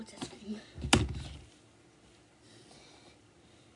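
A few short vocal sounds, then one loud thump about a second in, like something knocking against the recording phone.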